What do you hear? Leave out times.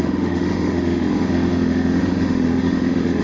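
50 hp Mercury two-stroke outboard motor running steadily on its trailer, out of the water.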